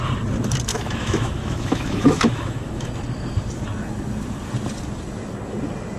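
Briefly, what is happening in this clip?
Wind rushing over the microphone and water lapping around a small boat.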